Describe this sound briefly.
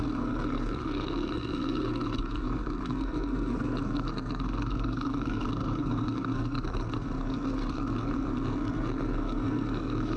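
Racing kart engine running steadily at speed, heard close up from a camera mounted on the kart, over a constant rush of wind and water spray from the wet track.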